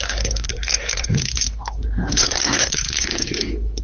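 Clear plastic packet of plastic beads crinkling as it is handled, a run of small irregular crackles.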